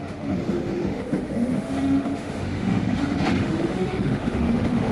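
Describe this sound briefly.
Garbage truck's diesel engine running as it drives off.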